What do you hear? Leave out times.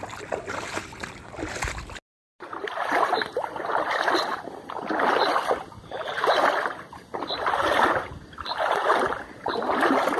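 Splashing and sloshing of people wading through knee- to thigh-deep floodwater, in three short clips.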